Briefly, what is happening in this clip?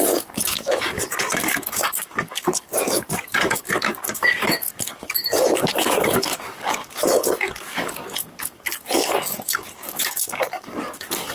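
Close eating sounds of several people eating rice and chicken curry by hand: chewing and lip-smacking, with many small irregular clicks and wet squelches of fingers working food on the plates.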